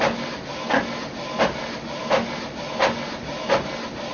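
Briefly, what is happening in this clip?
Canon PIXMA TS7451 inkjet printer running a double-sided print job.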